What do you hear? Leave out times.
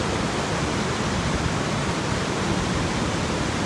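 Rushing water of river rapids.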